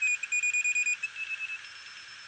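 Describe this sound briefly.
Open Seagate Barracuda 7200.11 hard drive running with its cover off, a drive already dead from the SD15 firmware fault.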